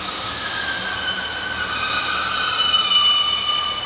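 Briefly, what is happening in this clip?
Northern Class 155 diesel multiple unit approaching and running past, its underfloor diesel engines and wheels growing steadily louder to a loud rumble.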